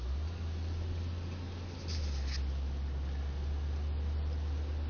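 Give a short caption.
Car interior noise heard from inside the cabin.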